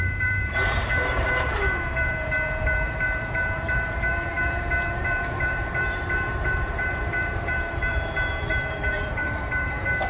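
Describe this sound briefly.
Low diesel rumble of approaching locomotives.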